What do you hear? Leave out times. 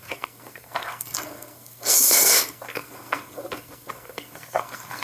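Close-miked eating of black-bean instant noodles.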